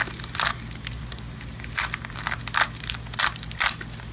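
Plastic X-Man Wingy skewb being turned fast by hand: a run of irregular short clicks and clacks as its pieces snap through each turn.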